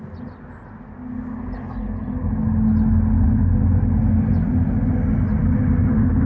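An engine hum with a steady low pitch, growing louder throughout, with a short hiss near the end.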